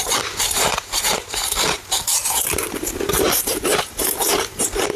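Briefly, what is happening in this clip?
A person biting and chewing packed, snow-like white ice close to the microphone.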